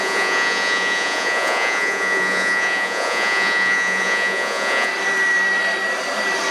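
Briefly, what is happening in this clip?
Oreck XL Hotel upright vacuum cleaner running loudly on carpet: a steady rush of air with a strong high whine whose pitch wavers slightly now and then.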